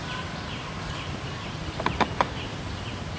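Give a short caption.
Outdoor ambience: a steady hiss with a few sharp clicks.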